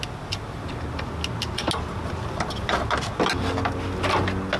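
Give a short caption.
Scattered plastic clicks and knocks as the intake is taken apart: an electrical connector unclipped from the air flow meter, and the airbox and intake parts handled, over a low steady hum.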